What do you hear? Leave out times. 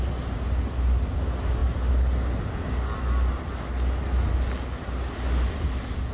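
Gusty wind buffeting the phone's microphone in heavy rumbling gusts, over the steady wash of rough surf.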